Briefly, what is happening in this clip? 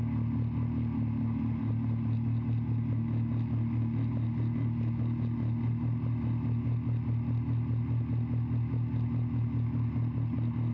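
Honda 50 hp four-stroke outboard motor running steadily at speed while towing, with the rush of the boat's wake and spray.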